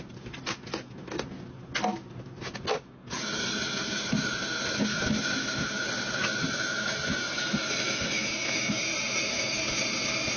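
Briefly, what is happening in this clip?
Knocks and clatter of a packaged chicken tray being handled in a stainless steel sink.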